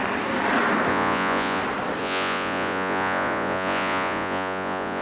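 Indoor ice hockey rink during play: steady noise of skates scraping the ice, with a couple of sharp stick-and-puck knocks.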